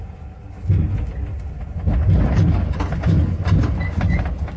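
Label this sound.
vehicle rattle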